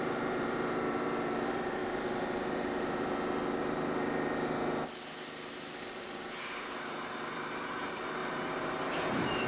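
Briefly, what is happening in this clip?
New York City Subway R62A train pulling out of a station.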